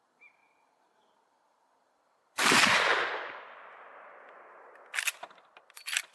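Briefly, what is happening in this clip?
A single rifle shot from a .38-55 black powder cartridge in a lever-action Winchester Model 1894 replica.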